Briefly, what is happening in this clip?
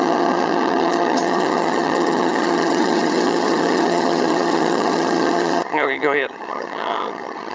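An engine running at a constant speed with a steady droning hum.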